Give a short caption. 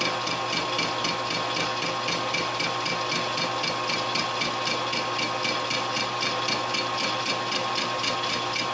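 Metal lathe taking an interrupted cut on a spinning rectangular metal bar with a worn carbide cutter.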